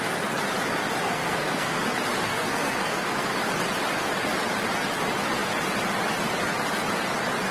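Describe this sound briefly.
Small waterfall and rocky stream rushing steadily, a constant even sound of running water.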